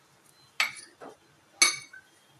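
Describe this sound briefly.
A metal spoon stirring a dry spice mix in a cut-glass bowl, clinking against the glass a few times with sharp clinks.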